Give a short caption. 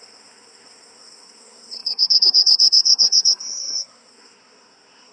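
Crickets chirring in a steady high buzz.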